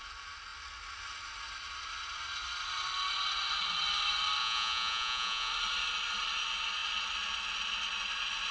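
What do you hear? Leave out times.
A zip-line trolley's pulley wheels run along the steel cable.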